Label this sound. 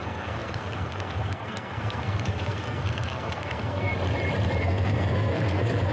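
water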